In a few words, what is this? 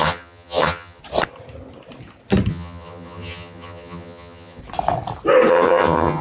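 kitchen knife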